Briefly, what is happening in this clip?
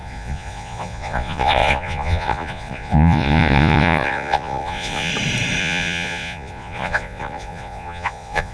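Scuba regulator breathing underwater.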